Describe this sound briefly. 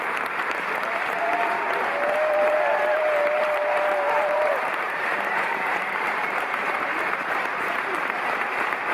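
Theatre audience applauding steadily and at length.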